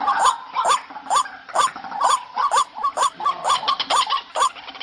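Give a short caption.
White-breasted waterhen (ruak-ruak) calling.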